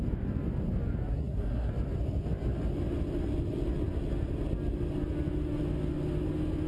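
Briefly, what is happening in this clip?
Twin Mercury 225 OptiMax outboard motors running at speed.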